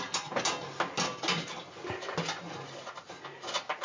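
A screwdriver backing a screw out of the sheet-metal igniter mount inside a gas oven: irregular metallic clicks and short scrapes.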